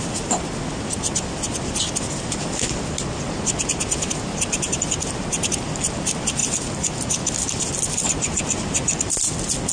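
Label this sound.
scissors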